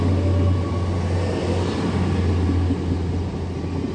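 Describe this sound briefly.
Great Western Railway Class 800 intercity train passing at a platform, its underfloor diesel engines humming under the rush of wheels on rail.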